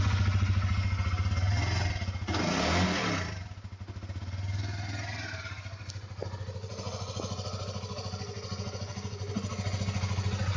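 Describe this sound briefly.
2011 Honda CBR 150R's fuel-injected single-cylinder four-stroke engine idling steadily. It grows louder and softer as the microphone passes close to the exhaust muffler and away again.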